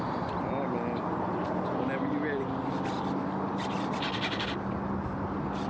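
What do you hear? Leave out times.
The electric ducted fan of a Freewing F-18 RC jet runs on the ground with a steady rushing sound.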